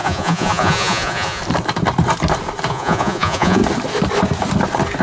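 Irregular small clicks and knocks as the water-supply line fitting on an RV toilet is turned counterclockwise by hand and worked loose from its connection, with a few louder knocks in the last two seconds.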